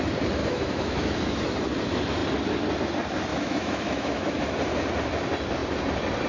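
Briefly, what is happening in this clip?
CN freight train rolling past, a steady rumble of wheels on rail that holds through the whole stretch.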